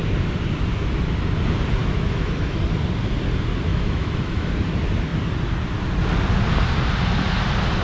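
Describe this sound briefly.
Steady rushing noise: wind buffeting the microphone over the distant roar of a large waterfall.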